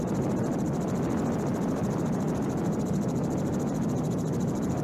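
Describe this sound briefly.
Helicopter rotor and engine noise, a steady dense rumble heard on board the filming helicopter.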